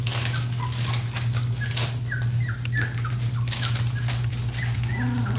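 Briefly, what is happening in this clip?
Three-week-old F1B standard goldendoodle puppies giving short high squeaks and whimpers.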